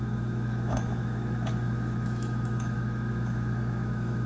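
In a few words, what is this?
time lock cover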